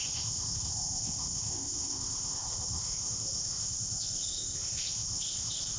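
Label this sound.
insects and birds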